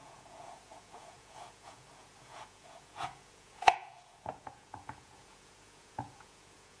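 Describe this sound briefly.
A knife cutting through thin slices of green apple and tapping on a wooden cutting board: a run of small clicks and knocks.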